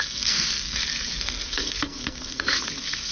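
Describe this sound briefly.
Food sizzling in a hot wok while a utensil stirs it, with repeated sharp clacks and scrapes against the pan.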